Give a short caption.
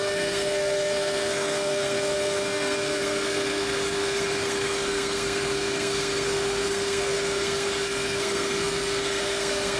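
Holztek HT-R4F four-head CNC nesting router running: a steady high spindle whine over a loud, even rushing noise.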